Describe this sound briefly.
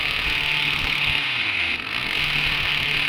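Small two-stroke Tanaka brush-cutter engine (about 25 cc) running at a steady high speed.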